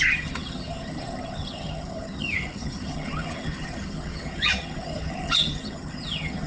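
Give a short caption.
Birds chirping and calling around a garden bird table: many short chirps, several of them falling in pitch, scattered throughout over steady outdoor background.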